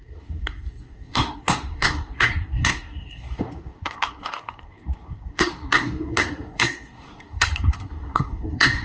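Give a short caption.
Walnuts being cracked by striking them with a hand-held stone against a stone block: clusters of sharp cracks and taps as the shells break.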